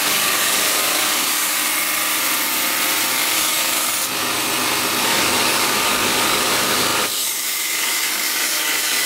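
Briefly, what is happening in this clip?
Belt grinder running with a steel knife blade pressed against its abrasive belt: a steady gritty grinding hiss that changes abruptly several times as the blade is worked along the belt.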